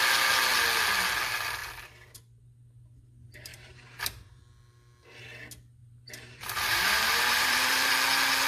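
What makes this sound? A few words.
model train motor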